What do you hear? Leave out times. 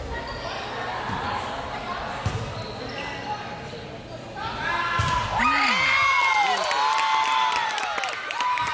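Volleyball play on a hardwood gym floor: many short sneaker squeaks, the slaps of the ball being hit, and voices echoing in the hall.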